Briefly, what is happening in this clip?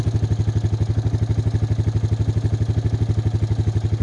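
Four-wheeler (ATV) engine running.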